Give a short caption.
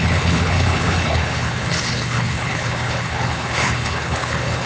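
A large pot of pasta water boiling on a stove.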